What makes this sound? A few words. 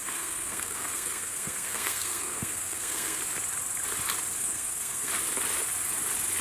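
cricket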